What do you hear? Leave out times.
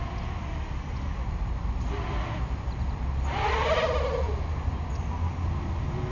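The brushless motors of a small quadcopter buzzing at a distance.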